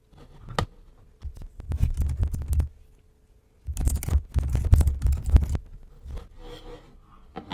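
Computer keyboard typing in two quick runs of keystrokes, with a single click before them and another near the end.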